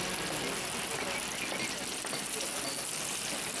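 Sausages sizzling on a grill grate, with a few light clicks of a fork on the grill.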